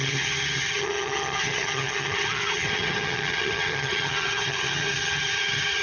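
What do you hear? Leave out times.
CNC wood lathe's high-speed carving spindle running with a steady whine as its bit cuts a pattern into a turned wooden baluster.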